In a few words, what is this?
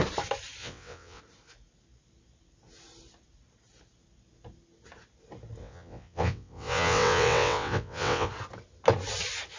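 paper trimmer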